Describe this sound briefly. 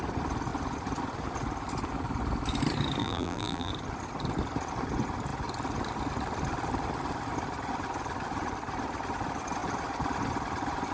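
Motorcycle engine running steadily as it rides along, with a constant rush of road and wind noise.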